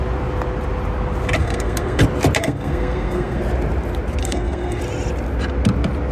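Sharp clicks and rattles from a Tesla Supercharger's charging connector and cable being handled at a car's charge port, the loudest cluster about two and a half seconds in. Under them runs a steady low rumble with a faint steady hum.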